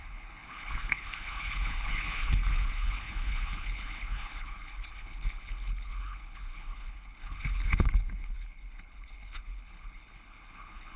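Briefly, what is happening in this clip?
Wind buffeting a helmet camera's microphone while riding a downhill mountain bike fast on a dirt trail, with tyre and bike rattle over the ground and a few sharp knocks from bumps.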